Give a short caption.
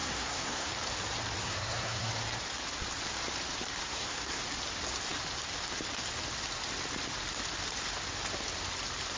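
Steady rain falling, an even hiss with scattered sharper drop hits.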